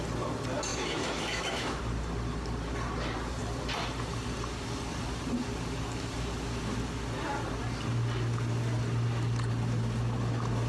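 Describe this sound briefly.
A person eating chicken wings close to the microphone: chewing and mouth sounds with scattered short clicks and smacks.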